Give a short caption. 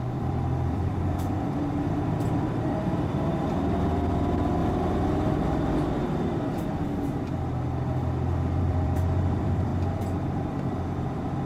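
Isuzu Erga city bus's diesel engine heard from inside the cabin.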